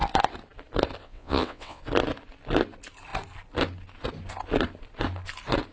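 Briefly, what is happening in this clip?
Close-miked crunching of hard ice: a person bites chunks off a long block of clear ice and chews them, making dense, irregular crackling and cracking that goes on continuously.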